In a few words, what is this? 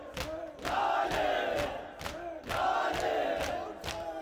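chest beating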